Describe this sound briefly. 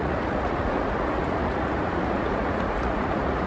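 Steady rushing outdoor noise, even and unbroken.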